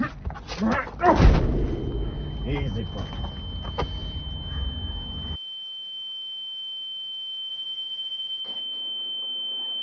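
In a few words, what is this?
ringing tone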